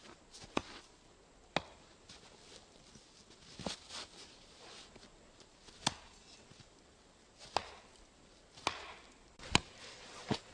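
Wood being chopped with a blade: about nine sharp, irregular strikes spaced one to two seconds apart, the loudest near the end, with faint rustling between strikes.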